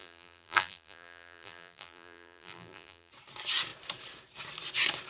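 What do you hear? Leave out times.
Glossy pages of a photobook being turned by hand.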